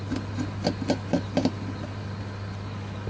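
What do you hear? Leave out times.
Small sharp clicks and taps of a screwdriver and fingers on the metal casting of a projector's LCD panel mount.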